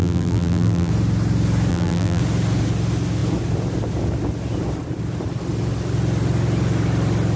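Jet boat's engine running steadily, its even drone under a steady rushing noise, dipping slightly about halfway through.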